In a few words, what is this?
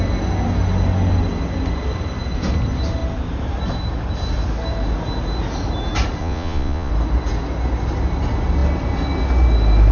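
tram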